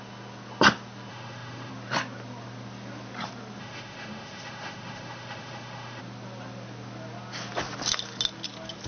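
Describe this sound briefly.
Dog barking.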